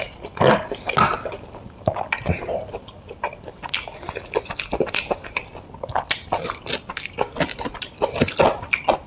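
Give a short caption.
Close-miked chewing and mouth sounds of a person eating hakka noodles and chilli chicken: irregular wet smacks and clicks, with a few louder sharp clicks.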